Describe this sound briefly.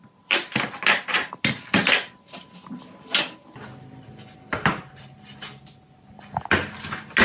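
Irregular clicks, taps and clinks of tools and small metal parts being handled at a workbench during an amplifier restoration.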